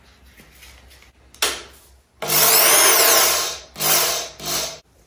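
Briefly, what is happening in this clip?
Corded Bosch hammer drill, chuck empty, briefly triggered: the motor speeds up and winds back down.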